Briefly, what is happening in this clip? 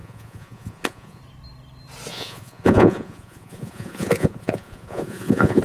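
Short lengths of freshly cut willow log being handled and stacked, making an irregular series of hollow wooden knocks and thuds as log strikes log.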